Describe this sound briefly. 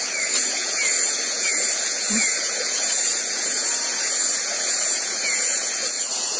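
Tropical night insect chorus: a steady shrill high hum.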